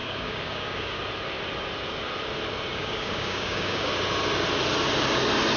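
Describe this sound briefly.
Boeing 777 freighter's twin GE90 turbofan engines running as the jet moves along the runway at night: a steady jet rumble with a low hum and a whine.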